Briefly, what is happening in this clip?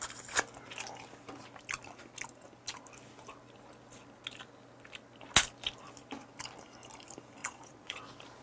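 Close-miked eating of raw shrimp: biting and chewing with wet mouth sounds and scattered small clicks.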